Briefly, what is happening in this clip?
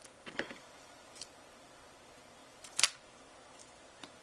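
A few light clicks and taps from hands working with sticky tape and a small tool while taping down a wire.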